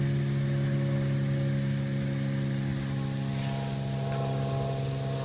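A steady low hum made of several even tones, with a light hiss, slowly fading.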